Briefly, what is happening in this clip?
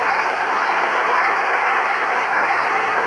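Audience applauding steadily.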